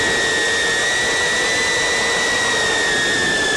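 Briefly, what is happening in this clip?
Tiny FPV whoop drone's motors and propellers whining loudly: several close high tones that rise and fall together with the throttle.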